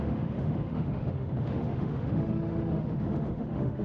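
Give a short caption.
Wind buffeting the microphone of a camera in a canoe, a steady low rumble, over the splash of paddle strokes in the water.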